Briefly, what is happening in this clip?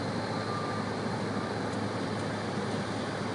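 New Holland combine harvester unloading grain through its auger into a trailer pulled by a running New Holland T7 tractor: a steady, even drone of engines and pouring grain.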